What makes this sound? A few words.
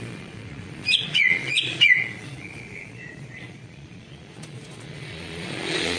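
leafbird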